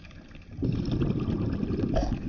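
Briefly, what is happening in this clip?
Underwater scuba breathing: a diver's regulator with rumbling, gurgling bursts of exhaled bubbles and hiss between them, heard through the camera's waterproof housing.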